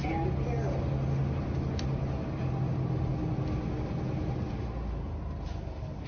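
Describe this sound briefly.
Inside a city transit bus under way: a steady engine and drivetrain drone with a whine that rises and falls in pitch as the bus speeds up and slows.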